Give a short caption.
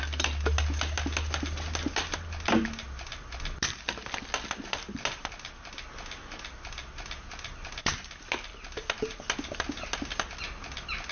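A few faint bird chirps.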